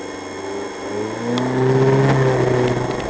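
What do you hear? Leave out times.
A 4x4's engine under load, recorded from inside the cab, rising in pitch and dropping back several times as the vehicle drives off-road.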